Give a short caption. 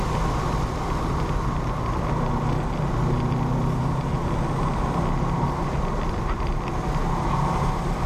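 Car engine heard from inside the cabin, driven hard at around 4,000 to 5,000 rpm with road and wind noise underneath.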